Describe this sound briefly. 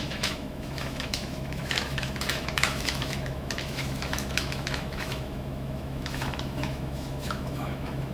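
Scattered light clicks and rustles of small kit parts being handled, over a steady low hum.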